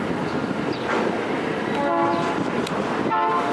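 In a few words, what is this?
train horn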